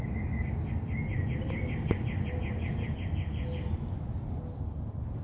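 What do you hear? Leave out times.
Outdoor ambience: a steady low rumble.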